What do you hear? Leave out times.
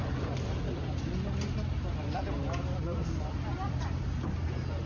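Passenger van's engine idling with a steady low hum, with a few short knocks as people climb aboard through the open sliding door.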